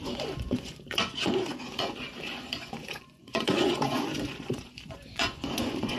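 Metal ladle stirring meat in an aluminium pot, scraping along the pot and knocking against its side, with sharp clinks about a second in and near the end.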